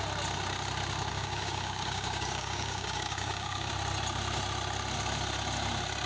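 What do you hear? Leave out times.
Swaraj 855 FE tractor's three-cylinder diesel engine running steadily under load as it pulls a gear-drive rotavator.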